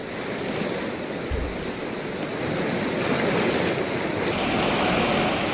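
A river in spate after heavy rain, its fast floodwater rushing with a steady, even wash of noise.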